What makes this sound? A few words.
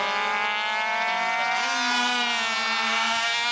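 motorcycle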